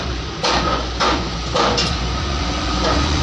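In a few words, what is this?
knocking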